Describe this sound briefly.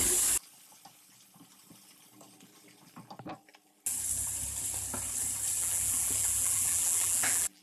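Pork and bean sprouts sizzling in a hot frying pan as they are stir-fried with a wooden spatula. The loud sizzle comes in three long stretches that start and stop abruptly, with quieter gaps of light clicks and scrapes between them.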